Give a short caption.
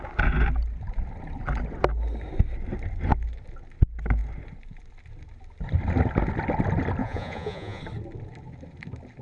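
Scuba diver's regulator breathing heard underwater through a camera housing: an inhaled hiss.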